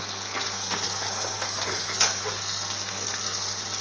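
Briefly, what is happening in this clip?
Lamb mince patties sizzling in shallow vegetable oil in a frying pan: a steady hiss with many small crackles and a couple of sharper pops, over a steady low hum.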